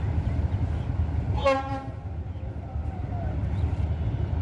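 Diesel coach engine running low and steady as the bus creeps forward, with one short horn blast about one and a half seconds in.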